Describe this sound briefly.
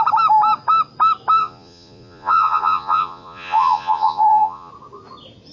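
Zebra dove (perkutut) cooing.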